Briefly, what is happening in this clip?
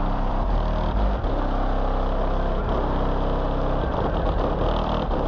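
Very loud car-audio bass demo from a van's subwoofer system.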